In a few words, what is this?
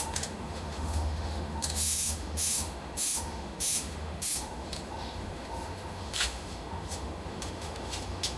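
spray can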